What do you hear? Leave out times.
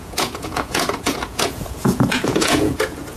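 Irregular clicks and light knocks of hard plastic and small metal screws being handled as the bottom screws of an EcoFlow R600 power station's plastic case are taken out and the unit is lifted and turned.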